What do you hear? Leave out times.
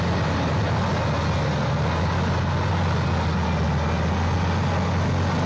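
Wheel loader's diesel engine running steadily as the machine moves along, a loud, even low drone.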